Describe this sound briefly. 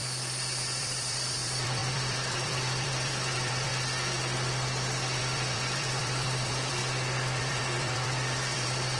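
Homemade plywood 2x72 belt grinder with a 1 hp, 220-volt motor running a red Scotch-Brite belt: a loud, steady motor hum with belt noise and rattle, which the owner puts down to the wooden frame vibrating and rattling.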